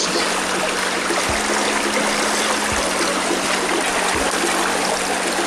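Shallow brook water rushing and burbling over a stony riffle, a steady, even flow.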